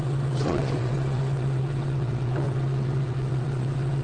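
Excavator's diesel engine running steadily at a constant speed, heard from inside the cab as an even low drone with a strong, unwavering hum.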